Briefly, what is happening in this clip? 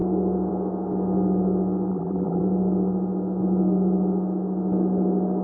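Gong played continuously in a dense, sustained wash of overlapping ringing tones with a strong deep hum underneath.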